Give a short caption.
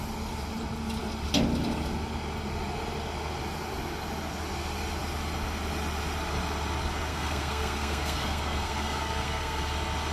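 Hyundai 210 crawler excavator's diesel engine running steadily under load as it digs and swings.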